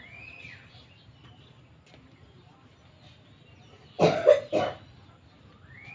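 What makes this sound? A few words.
cough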